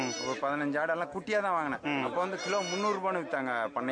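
Goats bleating under a man talking.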